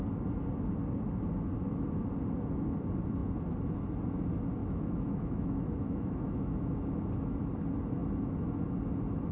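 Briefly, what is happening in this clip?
Cabin noise of an Airbus A320neo in cruise, heard from a window seat: a steady rush of airflow and engine noise from its CFM LEAP-1A turbofans, with a steady low hum under it.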